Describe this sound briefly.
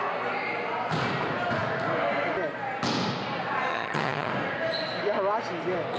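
A volleyball rally on a hardwood gym floor: the ball is struck again and again.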